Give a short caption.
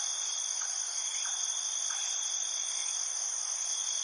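A dense chorus of crickets chirping: a steady high-pitched trilling that holds without a break, with fainter short ticks scattered through it.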